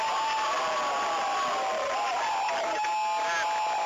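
A club audience cheering and whooping loudly, many voices shouting over one another, starting abruptly.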